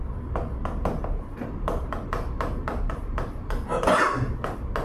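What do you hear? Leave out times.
Chalk writing on a chalkboard: quick, irregular taps and short scratches as the letters are written.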